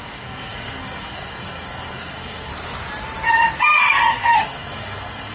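A rooster crowing once, about three seconds in: one call of about a second in several parts, the loudest sound here.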